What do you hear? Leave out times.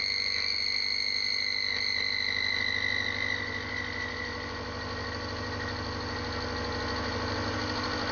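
Milling machine running.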